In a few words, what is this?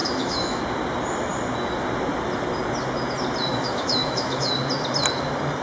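songbird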